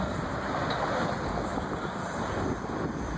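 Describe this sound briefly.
City street traffic: cars driving past close by, a steady rush of road noise.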